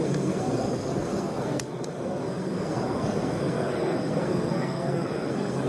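Steady background hiss of a hall's room tone, with a single sharp click about two seconds in.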